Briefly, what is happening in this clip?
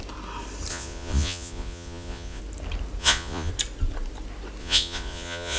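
Close-miked eating sounds of rice and mutton curry eaten by hand: chewing with irregular wet smacks and clicks of the mouth, and squelches of fingers working rice and gravy on the plate.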